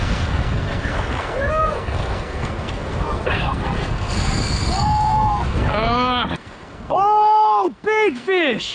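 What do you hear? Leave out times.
Wind buffeting the microphone over the wash of surf and choppy sea.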